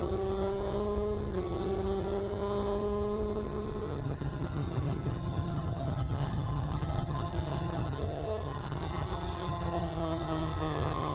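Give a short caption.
Yamaha TZ250 two-stroke road-racing motorcycle engine at race pace, heard from the bike itself.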